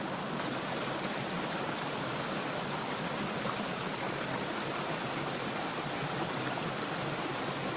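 Creek water flowing steadily over a low rock ledge in small cascades.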